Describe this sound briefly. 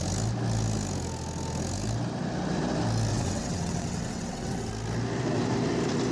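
Mahindra 575 DI tractor's four-cylinder diesel engine working under load as it hauls a loaded trolley through deep mud, its pitch rising and falling again and again.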